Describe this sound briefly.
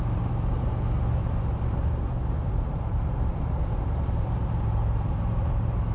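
Triumph motorcycle engine running steadily at road speed, with wind noise over the microphone of the rider's chest-mounted camera.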